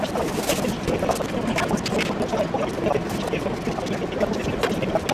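Bento cups being set out one by one on a metal tray, with light clicks and rustles as they go down, the sharpest near the end. Under it runs a steady background noise.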